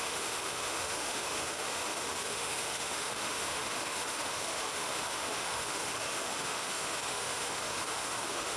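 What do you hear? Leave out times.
MBB/Eurocopter BK 117 helicopter running on the ground with its rotors turning. A steady turbine whine sits over the rotor noise as it waits on the pad ahead of take-off.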